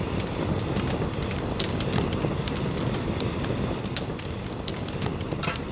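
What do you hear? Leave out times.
Log fire crackling and popping in a fire pit: scattered sharp snaps over a steady low hiss.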